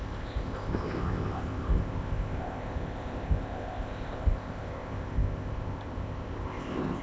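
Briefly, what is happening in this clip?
City street traffic.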